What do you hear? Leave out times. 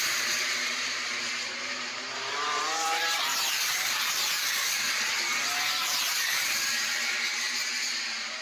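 MotoGP racing motorcycles passing one after another at full throttle, engines revving hard through the gears.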